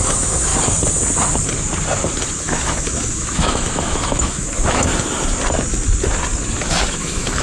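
Irregular footsteps with scattered small knocks and scrapes, as someone walks and moves about on a hard floor.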